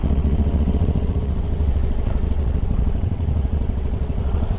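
KTM 990 SMT's V-twin engine running steadily, its note shifting slightly about one and a half seconds in.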